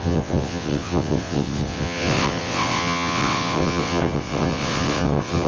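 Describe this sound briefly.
Motorcycle engine of a tricycle (motorcycle with sidecar) running steadily under way, heard from inside the sidecar.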